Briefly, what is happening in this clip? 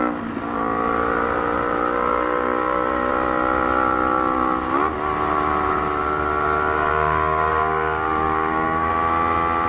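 Sport motorcycle engine running at road speed, its pitch steady for long stretches and broken by a few quick gear changes.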